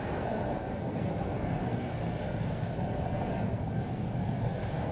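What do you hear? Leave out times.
Boeing 737-800's CFM56-7B turbofan engines spooling up to takeoff thrust.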